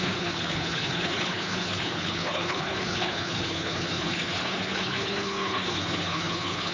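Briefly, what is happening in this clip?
Demolition excavator's diesel engine running under hydraulic load, its pitch wavering slightly as the shear works at the building's concrete and steel, with a few sharp knocks.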